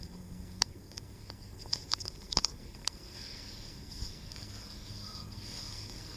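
Sharp clicks and taps from a handheld phone camera being handled as a hand reaches down to stroke a cat on asphalt: one loud click about half a second in, then a quick cluster of smaller taps, over a steady faint high hiss.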